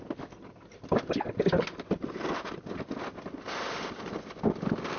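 A cardboard box being opened and handled: rustling, scraping and light knocks of cardboard and packaging, with a longer scraping hiss about three and a half seconds in and two sharper knocks near the end.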